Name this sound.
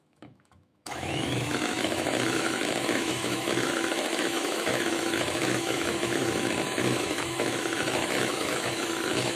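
hand mixer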